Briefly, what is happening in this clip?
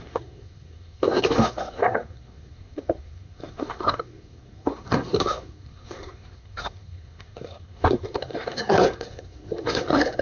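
Cardboard box being handled and opened by hand.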